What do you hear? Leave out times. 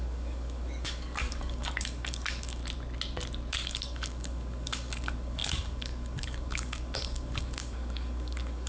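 Silicone spatula working cream cheese in a glass bowl.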